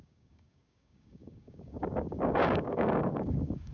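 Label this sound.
skiing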